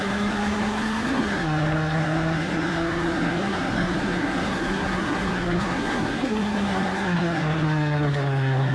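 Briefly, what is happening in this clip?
Formula LGB F4 race car's engine running under racing load, with wind rush on the car-mounted microphone.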